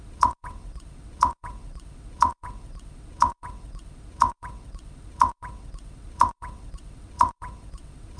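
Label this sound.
water drop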